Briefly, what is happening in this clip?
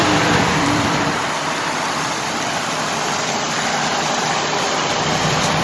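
Silver Eagle coach's diesel engine running, heard close beside the bus as a steady rumble and hiss.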